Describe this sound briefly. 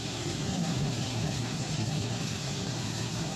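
John Deere 5050D tractor's three-cylinder diesel engine running steadily under load while it drags a rotary tiller through flooded paddy mud. It grows gradually fainter as the tractor moves away.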